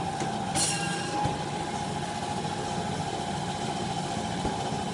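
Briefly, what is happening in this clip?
Meat band saw running with a steady whine, its blade rasping briefly each time it cuts through the bone of a beef short loin to slice off a thin T-bone or porterhouse steak, about nine cuts at uneven intervals.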